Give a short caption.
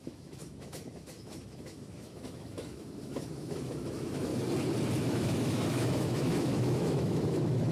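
Passenger train running, heard from beside the moving carriages: a heavy, steady rumble of wheels on track.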